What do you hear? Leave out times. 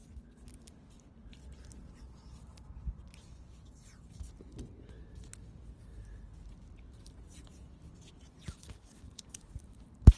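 Adhesive tape being pulled from the roll and wrapped round a new clutch cable's threaded end to bind on a pull-string, heard as crackly rustling and scattered clicks.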